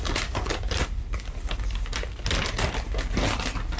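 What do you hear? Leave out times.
Packaging crinkling and rustling as merchandise pouches are handled and unwrapped, with irregular crackles throughout.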